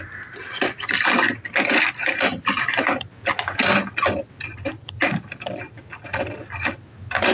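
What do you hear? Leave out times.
Small sharp clicks of a screwdriver working the screws of a plastic TrackMaster toy van.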